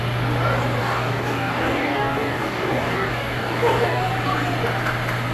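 Indistinct chatter of other visitors in an indoor exhibit corridor over a steady low hum.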